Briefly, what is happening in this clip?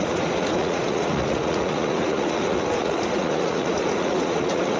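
Steady rain falling on a corrugated metal (tin) roof, an even hiss of many drops.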